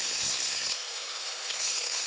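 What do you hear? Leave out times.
Electric angle grinder running steadily, its abrasive disc grinding a full roller rocker arm clamped in a vise. The grinding comes in three long stretches, and between them the motor whines on its own with the disc off the metal.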